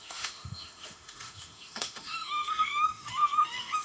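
A bird calls with a wavering, warbling note through the last two seconds, the loudest sound here. Before it come a few sharp metallic clicks from metal tongs against a tin-can oven.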